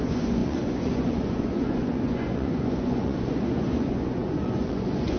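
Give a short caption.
Steady drone of warehouse conveyor machinery with a constant low hum, and a few light clicks and rattles from metal cage carts rolling along the floor track.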